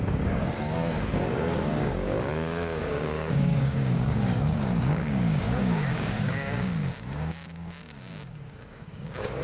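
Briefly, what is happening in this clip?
Several dirt bike engines revving up and down at once as the bikes ride through deep snow.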